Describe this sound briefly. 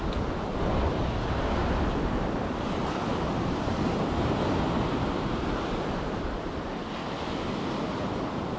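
Ocean surf breaking and washing up the sand around the feet, with wind buffeting the microphone. The sound is a steady wash without a break.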